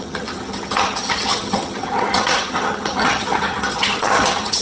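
Crinkling of plastic packaging and small clicks from a cardboard box as a StickBot figure is pulled out of it, with a louder rustle about four seconds in.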